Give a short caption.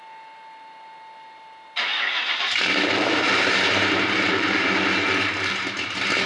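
1996 Ford Mustang GT's DOHC V8 started up: after a faint steady whine.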